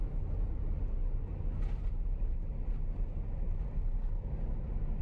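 Steady low rumble of a car driving at motorway speed, with engine, tyre and road noise heard from inside the cabin.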